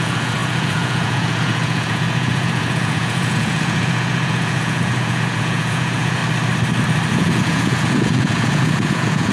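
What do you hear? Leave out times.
Ground equipment running steadily during aircraft refuelling: a low engine hum with a faint higher whine.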